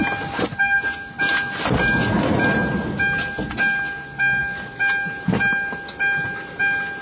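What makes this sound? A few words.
car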